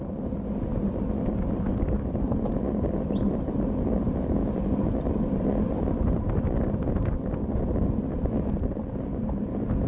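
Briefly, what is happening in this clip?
Steady wind buffeting on the microphone of a camera riding on a moving road bicycle, over a constant low rumble of tyres on tarmac.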